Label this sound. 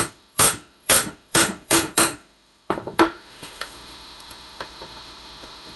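hammer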